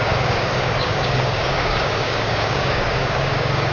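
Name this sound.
engine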